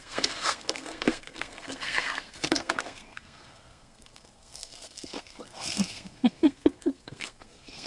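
A fork cutting into a pancake on a paper plate, then a mouthful of granola-topped pancake being chewed with soft crunching and crinkling.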